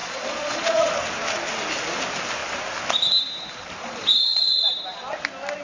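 Water polo referee's whistle blown twice: a short blast about two and a half seconds in, then a longer, louder blast about a second later, calling a kickout (an exclusion foul). Before the whistle there is a steady wash of splashing and voices.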